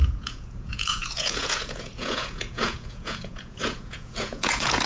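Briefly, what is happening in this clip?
Crunching and chewing a salt-and-vinegar potato chip with soft, scattered crunches.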